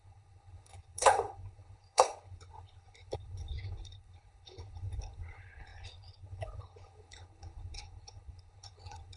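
Wire whisk beating thin pude batter in a glass bowl: soft squelching with many light clicks of the wires against the glass. Two sharper knocks come about a second in, a second apart.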